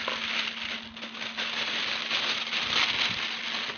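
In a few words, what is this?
handling noise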